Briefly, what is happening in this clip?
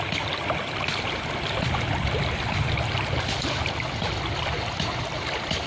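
Shallow river running over stones, a steady rush of water.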